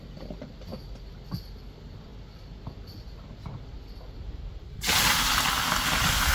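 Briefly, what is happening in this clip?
Meat frying in hot oil in a pan over a wood fire.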